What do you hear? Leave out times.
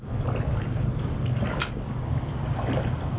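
Steady hum of a boat's electric trolling motor over wind and water noise.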